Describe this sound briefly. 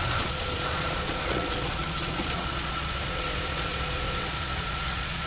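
MCB automatic assembly line running: a steady machine hum with hissing air and many quick clicks from the pneumatic stations.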